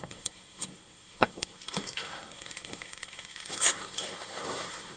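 Sharp clicks and knocks of fishing tackle and gear on a boat, two of them louder, about one and a half and four seconds in, with a high, whine-like tone for about a second and a half in the middle.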